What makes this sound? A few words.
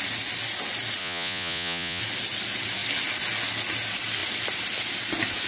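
frying fish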